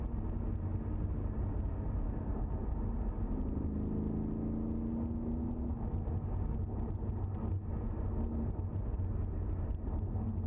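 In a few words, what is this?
car engine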